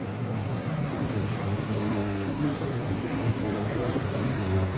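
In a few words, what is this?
go-kart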